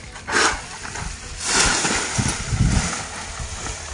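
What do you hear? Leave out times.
Oil palm fronds rustling and scraping as a long-pole harvesting sickle cuts into the crown.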